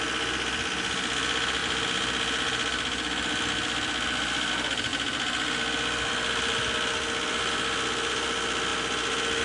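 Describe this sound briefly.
Wacker Neuson ST45 skid steer's Perkins diesel engine in a runaway, running steadily on its own and pouring white smoke. The key cannot shut it off; the engine is feeding itself and will only stop if its air intake is blocked.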